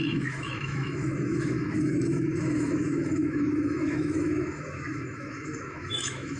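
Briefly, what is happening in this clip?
LG top-loading washing machine running with a steady low hum.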